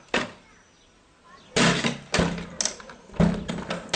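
A series of sharp knocks and thuds: one about a third of a second in, then after a quiet second several more at irregular intervals.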